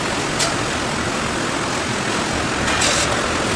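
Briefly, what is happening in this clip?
Steady industrial noise of broth at a rolling boil in a large stainless steel kettle, over a low machinery hum. A few short knocks stand out.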